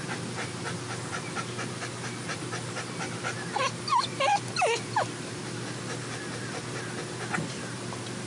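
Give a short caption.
Pit bull puppy panting softly.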